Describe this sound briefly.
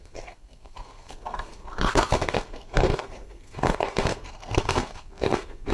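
Ice blocks coated in matcha powder bitten and chewed close to the microphone.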